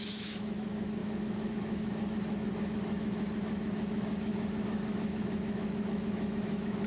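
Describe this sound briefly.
WDM-3A diesel locomotive engine running steadily.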